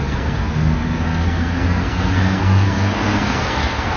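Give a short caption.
Road traffic.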